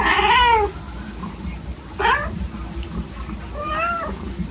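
Domestic cat meowing three times, the first meow the loudest, over a low steady background hum.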